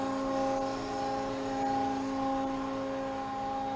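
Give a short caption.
Hydraulic power unit of a Clarke & Lewis CL-200 CNC tube bender running, its electric motor and pump giving a steady, even whine that holds one pitch throughout.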